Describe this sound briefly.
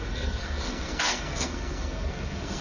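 Stiff wedding-card paper being handled and torn: a few short rustles and rips.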